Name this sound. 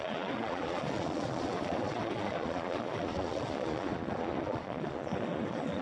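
wind noise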